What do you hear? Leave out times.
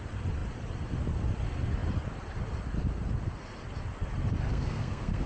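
Wind buffeting the camera microphone: a low rumble that rises and falls in irregular gusts.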